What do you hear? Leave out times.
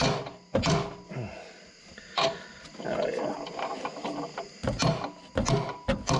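Hammer blows on a driver seating a new armature bearing onto the shaft of a Lincoln Ranger 300DLX welder's generator, the bearing nearly flush.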